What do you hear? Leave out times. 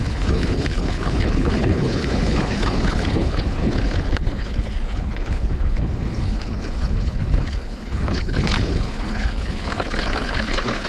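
Mountain bike riding over rough, rocky trail: a continuous rush of tyre noise, with rapid clicks and rattles from the bike over the bumps and a low rumble of wind on the microphone.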